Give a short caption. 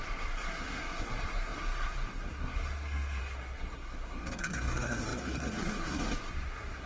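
Dirt bike engine running under way, its revs rising and falling several times, heard from a helmet-mounted camera.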